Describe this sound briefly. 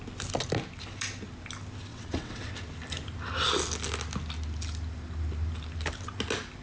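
Close-miked eating of spicy crab: biting into the shell pieces and chewing.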